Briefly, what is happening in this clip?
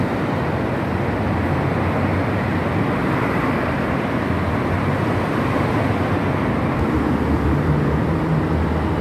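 Steady city road traffic: cars driving past close by, their engine hum swelling now and then over a constant rush of traffic noise.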